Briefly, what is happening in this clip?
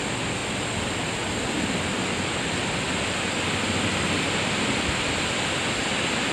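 Steady rushing noise of flowing creek water.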